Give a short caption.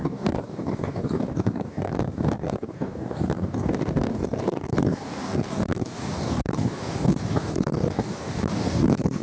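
Wind buffeting a camera microphone on a ferry's open deck, a gusty rumble that rises and falls.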